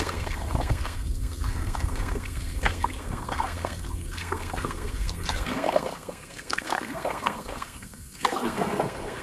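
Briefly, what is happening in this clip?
Kayak paddle strokes and water lapping on a calm river.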